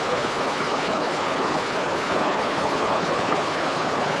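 Steady, even rushing noise of a Shinkansen train's equipment running while it stands at the platform with its nose open for coupling.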